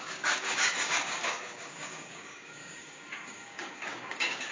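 Hacksaw cutting through a grey PVC pipe with quick back-and-forth strokes for about two seconds, then a few scattered scraping strokes near the end.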